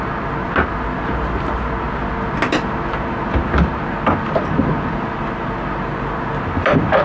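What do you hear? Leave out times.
A handful of sharp clicks and knocks as a metal rotary leather hole punch is worked on a belt and set down on a cutting mat, over a steady faint hum.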